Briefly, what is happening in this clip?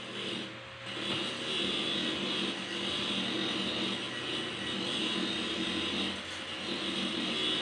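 Corded electric hair clippers buzzing steadily while cutting hair.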